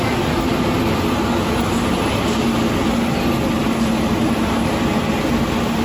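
Steady low rumble of outdoor urban background noise with a faint, even mechanical hum running through it.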